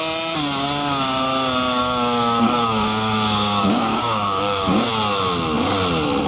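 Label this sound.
engine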